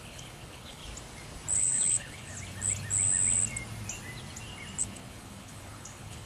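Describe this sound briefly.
Outdoor ambience of high-pitched chirping.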